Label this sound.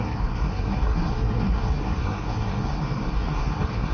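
freight train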